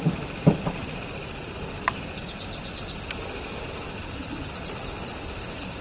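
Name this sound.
chicken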